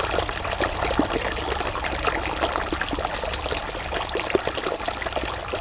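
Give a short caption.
Shallow stream running over rocks and tree roots, a steady, continuous splashing rush of water.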